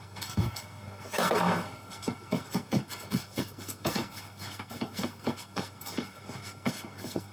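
Silicone spatula stirring and pressing crushed digestive biscuits and melted butter in a glass bowl: a run of soft clicks and scrapes against the glass, with one louder scrape about a second in.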